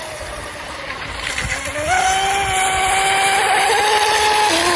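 Electric radio-controlled boat's motor whining as the boat runs out on the water. The pitch rises about two seconds in, holds steady, then drops near the end as the throttle is eased.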